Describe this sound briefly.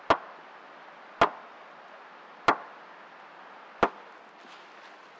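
A chunk of wood used as a mallet knocking a wooden stake into the forest floor.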